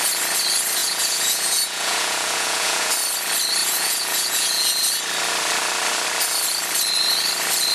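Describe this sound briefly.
Circular saw blade on a homemade saw table cutting through a log, a dense rasping run with a high whine that comes and goes.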